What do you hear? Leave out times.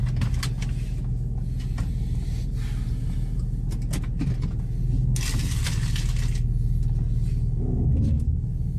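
Keys jangling.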